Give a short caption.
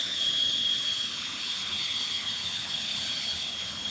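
Hawker Hunter jet fighter's single turbojet whining at taxi power, a shrill high tone that sinks slightly in pitch.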